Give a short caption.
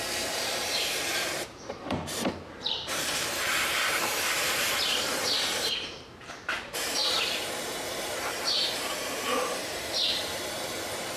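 Aerosol cleaner spray can hissing in several long bursts with short pauses between them, sprayed onto a manual gearbox casing to wash off spilled gear oil.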